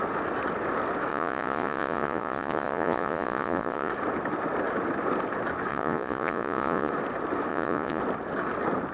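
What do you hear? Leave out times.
Steady road-and-wind noise of a bicycle riding through the rain on wet pavement: tyres hissing on the soaked road and wind over the camera, with a few faint ticks.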